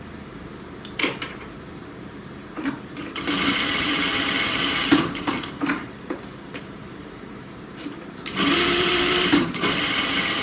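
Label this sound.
sewing machine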